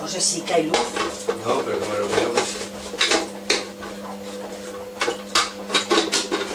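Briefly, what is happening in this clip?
Dishes and plastic containers clattering and knocking at a kitchen sink as they are washed and set down, with many sharp clinks.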